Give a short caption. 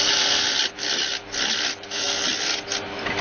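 Wood lathe running with a steady hum while a turning tool cuts a soft, crumbly green pear-wood blank, a scraping of wood fibres in many short passes with brief breaks between them.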